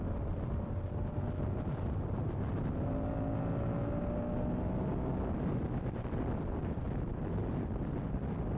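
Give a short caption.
Moto Guzzi V100 Mandello's transverse V-twin under hard acceleration in fourth gear.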